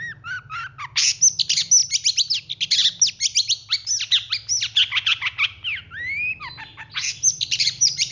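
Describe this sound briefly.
Long-tailed shrike (cendet) singing in full voice: loud phrases of fast, harsh chattering trills mixed with sharp downslurred notes.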